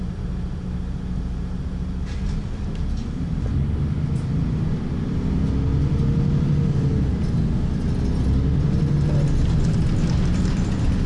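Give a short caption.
Mercedes-Benz city bus diesel engine, heard from inside the cabin by the driver's seat: a steady low idle while standing in traffic.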